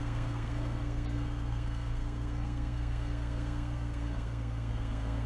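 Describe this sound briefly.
Case 580 Super K backhoe's four-cylinder diesel engine running steadily under load, heard from inside the cab.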